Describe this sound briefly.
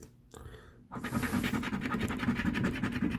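A coin scraping the coating off a paper scratch-off lottery ticket in rapid strokes, in bouts with brief pauses.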